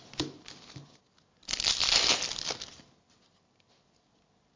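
Trading cards being slid and flipped in the hands with a few soft clicks, then about a second of loud crinkling of a plastic foil card-pack wrapper.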